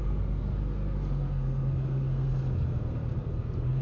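Steady low rumble of a car's engine and tyres on a wet road, heard from inside the cabin.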